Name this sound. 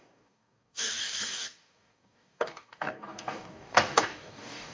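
lathe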